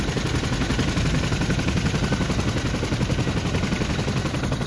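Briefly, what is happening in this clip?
Boeing CH-47 Chinook twin-turboshaft, tandem-rotor helicopter running on the ground with its rotors turning.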